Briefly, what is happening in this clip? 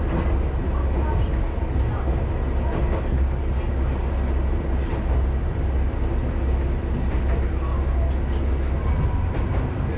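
Isumi Railway diesel railcar running along the line: a low engine drone with wheel-on-rail noise.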